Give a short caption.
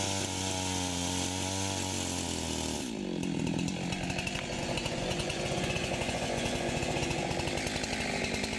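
Husqvarna two-stroke chainsaw cutting into a boxelder trunk, its engine pitch dipping and recovering as the chain bites into the wood.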